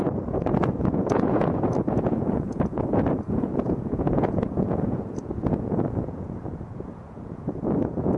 ул. Крымский Вал, строение, Москва, Россия - Moscow river
On the Bank of the Moscow river. It's snowing and the wind is blowing. Winter. Evening.
Центральный федеральный округ, Россия, 4 February